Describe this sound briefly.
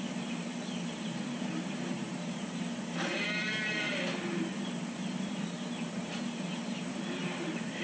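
Dairy calves mooing.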